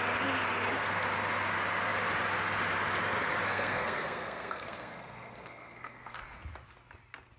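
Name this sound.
vacuum cleaner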